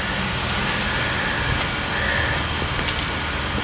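Light scratching of a plastic scratcher tool on a scratch-off lottery ticket, with a steady high-pitched insect drone in the background and a faint click about three seconds in.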